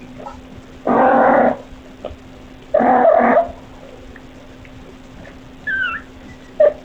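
A cat gives two short, low growling calls about two seconds apart, each under a second long; near the end comes a faint high chirp and a brief sound.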